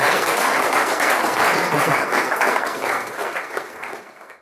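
Applause from a small seated audience, dense clapping that thins and fades away over the last second or so.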